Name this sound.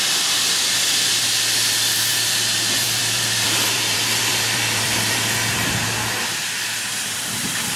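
steam locomotive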